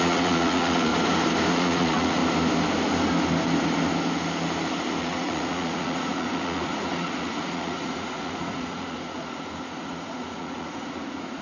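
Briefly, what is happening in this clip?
Class 166 diesel multiple unit pulling away, its diesel engine running and wheels on the rails, fading steadily as it draws off into the distance.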